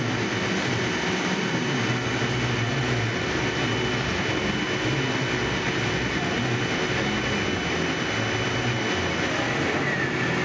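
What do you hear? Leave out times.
Gildemeister CTX 500 CNC lathe turning a small metal part under coolant spray: a steady mechanical hum and hiss.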